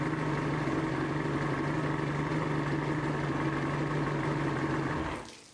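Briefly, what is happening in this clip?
1975 Mercury 1500 inline-six two-stroke outboard idling steadily on its first start-up.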